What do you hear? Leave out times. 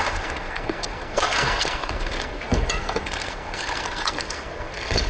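Badminton rally.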